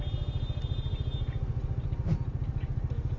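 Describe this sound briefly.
Motorcycle engine idling with an even, rapid low pulse.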